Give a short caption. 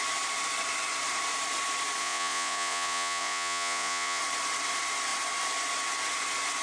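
Handheld blow dryer running steadily: a rush of blown air with a steady high whine from its motor.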